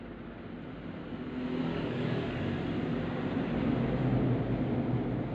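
Engine noise of a passing motor vehicle, swelling about one and a half seconds in and easing off near the end, over a steady low background hum.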